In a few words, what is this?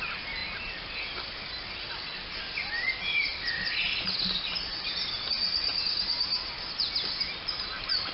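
birds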